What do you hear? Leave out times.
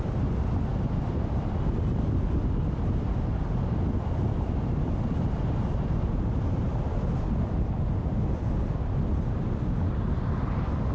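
Car driving along the road.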